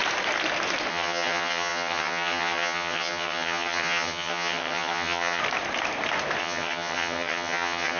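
Audience applauding: dense clapping that thins in the second half into scattered, separate claps.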